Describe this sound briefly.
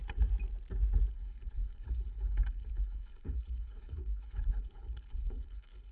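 Kirby 25 sailboat under way: wind buffeting a bow-mounted microphone and water rushing past the hull, with scattered knocks from the deck and rigging.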